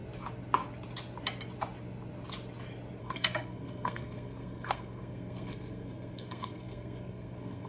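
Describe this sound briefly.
Metal fork clinking and scraping against a small bowl of salad: a dozen or so scattered light clicks, irregularly spaced, over a steady low hum.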